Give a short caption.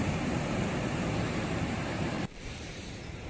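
Ocean surf breaking and washing over shoreline rocks, a steady rushing.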